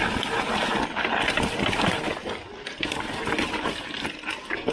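Mountain bike rolling fast down a rough dirt trail: tyres on dirt and roots with a steady clatter of many small knocks and rattles from the bike over the bumps.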